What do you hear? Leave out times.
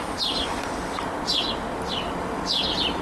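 A bird calling over and over.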